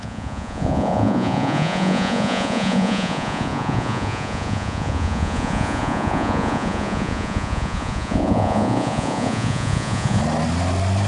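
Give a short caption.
Classic Ford car engines revving and accelerating away one after another. First comes a rev that rises and falls. After an abrupt cut, one engine climbs steadily in pitch under hard acceleration. After a brief drop-out, more revs rise and fall.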